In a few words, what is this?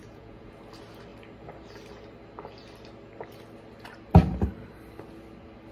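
food packaging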